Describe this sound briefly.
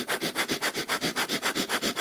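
Breath of fire (kundalini yoga): a man's rapid, even, forceful breathing through the nose, kept up without a break.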